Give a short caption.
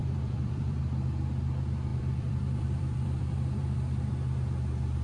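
Single-engine propeller plane's engine and propeller droning steadily, heard inside the cabin.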